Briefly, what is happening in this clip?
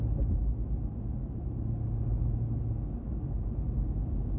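Road noise inside a moving car's cabin on a highway: a steady low drone of engine and tyres.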